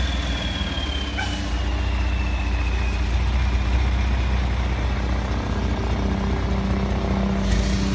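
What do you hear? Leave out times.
Diesel engine of a large truck-chassis motorhome running as it pulls out and drives past, with a high whine that rises and falls.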